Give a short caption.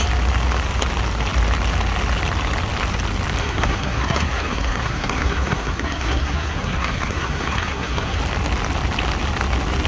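Heavy rain drumming on an umbrella overhead in a steady dense patter, over a steady low rumble.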